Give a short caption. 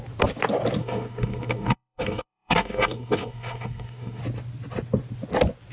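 Handling noise on a phone's microphone: scattered clicks, knocks and rustles over a low steady hum.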